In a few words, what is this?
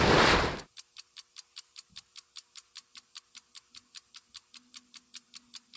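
ticking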